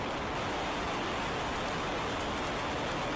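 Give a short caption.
Motorcycle riding at speed: steady, loud engine and wind noise that does not let up, heavily overloading the on-board microphone.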